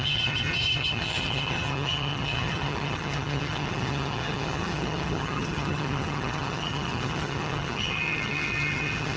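Car driving through city traffic: a steady low rumble of engine and road noise, with horns tooting several times, the longest for about a second early on and again about seven and a half to eight and a half seconds in.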